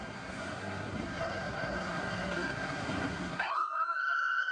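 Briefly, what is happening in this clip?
Volvo FL fire engine's diesel engine pulling away.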